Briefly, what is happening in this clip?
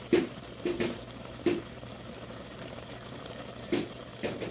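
Diced apples simmering in apple juice in a skillet: a steady bubbling hiss broken by several short, sharp pops and sputters from the pan.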